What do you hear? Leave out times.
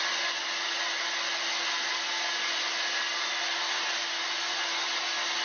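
Handheld hair dryer running steadily while drying hair: a constant rush of blown air with a steady hum.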